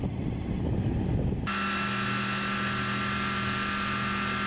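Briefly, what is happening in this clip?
Rotax 912iS Sport four-cylinder engine and propeller of an F6 Hydran seaplane.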